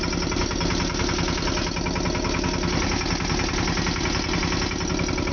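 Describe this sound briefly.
Mahindra Yuvraj 215 tractor's single-cylinder diesel engine running steadily with a rapid, even firing beat, under load as it pulls an inter-row cultivator through the soil.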